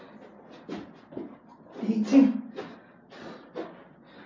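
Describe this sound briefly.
A person doing burpees on a carpeted floor.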